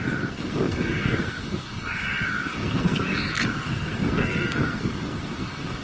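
A bird calling repeatedly: about five short calls, each falling slightly in pitch, over a low rumble. A single sharp click sounds a little past halfway.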